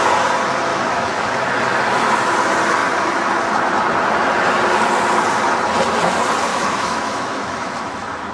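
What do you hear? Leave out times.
Road traffic going by close at hand: a steady rush of cars and tyres.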